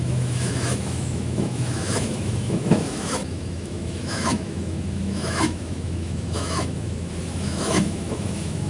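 A kitchen knife cutting strips into soft bread dough and scraping on a wooden chopping board. The strokes are faint, short and scratchy, coming about once a second.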